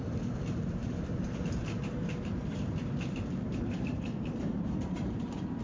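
Tatra T3 tram running along the track, a steady low rumble of wheels and running gear, with a run of light rapid clicks through the middle.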